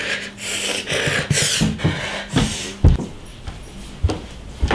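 Rubbing and rustling for about three seconds, then a series of knocks and thumps on wood, the loudest a little after two and a half seconds in.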